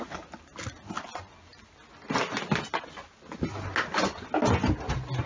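Irregular knocks, rustles and light clatter of household clutter being stepped over and brushed against while moving through a crowded room; the loudest knocks come near the end.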